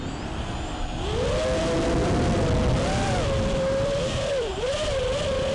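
FPV quadcopter's brushless motors and propellers whining, loud and close. The pitch climbs about half a second in, then rises and dips repeatedly as the throttle changes, over a steady noisy rush.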